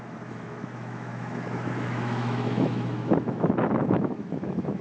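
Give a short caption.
City street traffic heard from a moving bicycle: a vehicle engine hums steadily.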